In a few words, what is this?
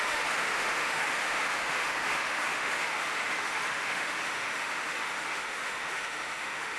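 applause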